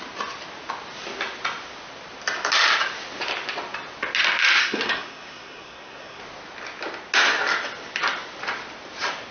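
Small hardware and plywood being handled: metal clicks of T-track bolts, washers and wing nuts, and light knocks and rubs of plywood as a miter attachment is fitted onto a table saw sled. The sharpest knocks come about two and a half, four and a half and seven and a half seconds in.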